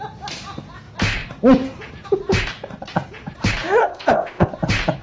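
A man laughing hard in a series of loud breathy bursts, about one a second.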